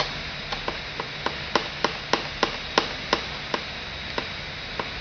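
About fourteen light clicks at uneven intervals, quickest near the middle, as the control sticks of a Taranis radio transmitter are flicked to step through an FPV camera's on-screen menu.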